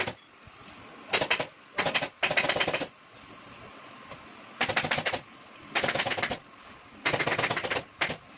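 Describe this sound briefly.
Pneumatic upholstery staple gun firing in rapid-fire runs, driving staples through foam into a wooden sofa frame: about fourteen short bursts of quick clicks with brief pauses between them.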